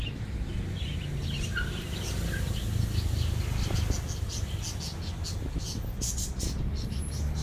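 Outdoor ambience: a steady low rumble with scattered short bird-like chirps, and a run of short high ticks near the end.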